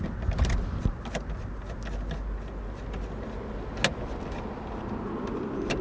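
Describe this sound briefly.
Irregular small clicks, ticks and knocks of hand tools and plastic dashboard trim being worked on while the screws behind the trim are taken out.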